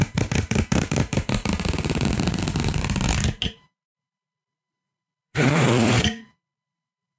Hollow tube zipper sound
zipper, zip, plastic, along, nails, zipping, rattle, ridges, unzip, sliding